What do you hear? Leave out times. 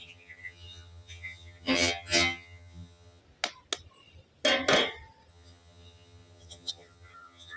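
Eggs being cracked on the rim of a stainless steel bowl.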